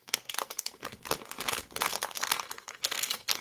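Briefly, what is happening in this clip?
Clear plastic bag holding a small chainsaw chain crinkling continuously with irregular crackles as fingers pull and work at it to open it.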